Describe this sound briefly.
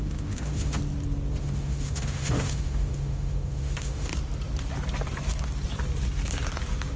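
Crackling of twigs and dry leaf litter underfoot and branches brushing past as someone pushes through woodland undergrowth.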